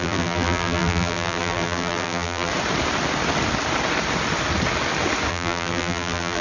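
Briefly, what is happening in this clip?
Torrential rain pouring onto a brick sidewalk and the road, a dense, steady hiss of water hitting the wet paving.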